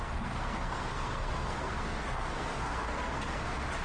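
Steady low rumble of outdoor city street background noise, with no distinct events standing out.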